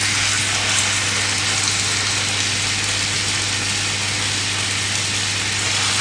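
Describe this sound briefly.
Chicken pieces searing in a lightly oiled non-stick frying pan on high heat.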